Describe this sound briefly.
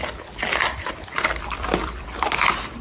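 Golden retriever puppies crunching and chewing raw green bell peppers in scattered sharp bites.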